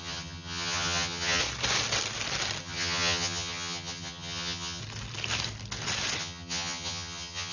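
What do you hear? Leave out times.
Thin plastic bag crinkling as it is handled and pulled over a cream-filled piping bag, rustling in irregular surges.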